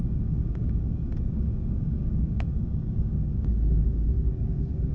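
Steady low rumble of a jet airliner's engines and airflow heard inside the cabin in flight, with a few light clicks in the first few seconds.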